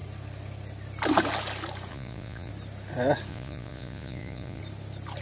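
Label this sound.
insects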